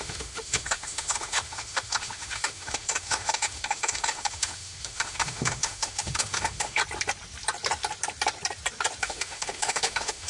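Pigs eating: fast, irregular smacking and chomping.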